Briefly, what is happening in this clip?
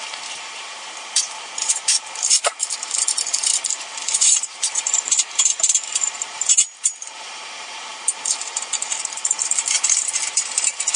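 Sped-up clatter of a Sony stereo system being taken apart by hand: a dense run of clicks, knocks and rattles from loose metal brackets, screws, plastic parts and circuit boards against the steel chassis, with a couple of brief quieter pauses.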